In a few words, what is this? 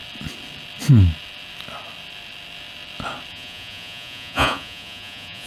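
phone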